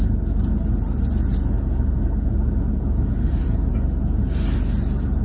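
Steady low rumble of an idling car, heard from inside the cabin, with a few faint crackles of a flaky patty crust and its paper wrapper as it is bitten and chewed.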